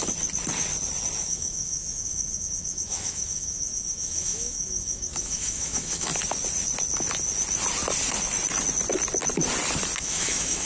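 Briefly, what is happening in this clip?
Steady high-pitched chirring of insects in the waterside grass.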